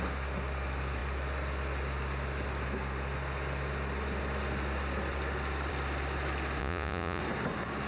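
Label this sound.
bulldozer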